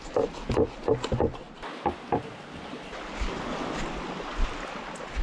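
About seven sharp knocks and crunches in the first two and a half seconds, then small waves washing steadily on a pebble shore.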